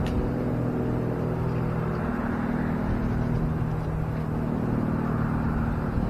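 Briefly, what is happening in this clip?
An engine running steadily in the background, a low even hum.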